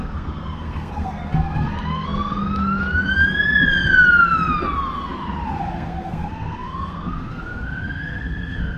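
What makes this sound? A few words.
siren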